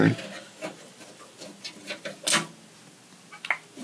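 Handling noise from a hand working at a computer case: mostly quiet, with one sharp click about two and a half seconds in and a fainter click near the end.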